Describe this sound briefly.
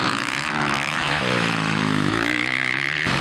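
Motocross bike engines revving up and down through a corner, pitch rising and falling again and again as bikes accelerate, shift and pass.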